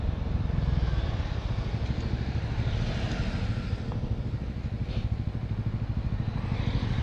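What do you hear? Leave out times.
TVS Apache motorcycle's single-cylinder engine running as the bike slows to a crawl.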